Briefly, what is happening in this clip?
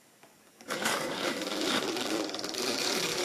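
Model railway train running past on the track, its small electric motor whirring and the wheels rattling over the rail joints.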